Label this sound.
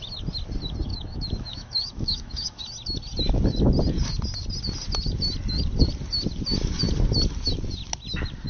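duckling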